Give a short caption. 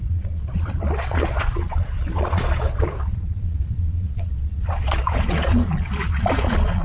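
A hooked fish splashing and thrashing at the water's surface as it is played on a long fishing pole.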